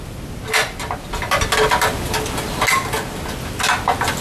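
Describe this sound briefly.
Clicks and plastic clatter as the round plastic crank-side cover of a bicycle's chain case is pried off with a screwdriver.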